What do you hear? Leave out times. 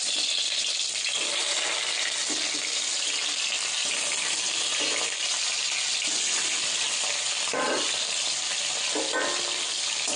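Koi fish (climbing perch) rubbed with salt and turmeric going into hot oil in an aluminium kadai: a sudden loud sizzle as they hit the oil.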